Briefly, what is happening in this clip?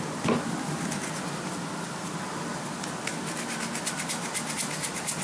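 Hands working play dough on a tiled surface.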